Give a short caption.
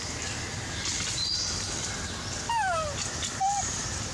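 Long-tailed macaques calling.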